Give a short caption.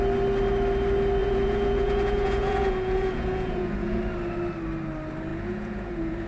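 Komatsu WA40 mini wheel loader's diesel engine running steadily as it works clearing snow.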